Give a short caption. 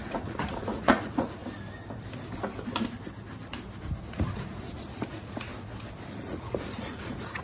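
Leather handbag being wiped with a leather cleaning wipe and handled: soft rubbing and rustling with scattered small knocks and clicks from the bag and strap hardware.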